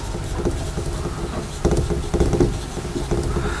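Marker pen writing on a whiteboard: faint squeaks and small taps of the pen strokes over a low, steady room hum.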